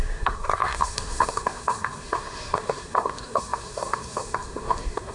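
Phillips screwdriver turning pickguard screws out of a bass guitar body: a run of short, irregular clicks and ticks, about three a second.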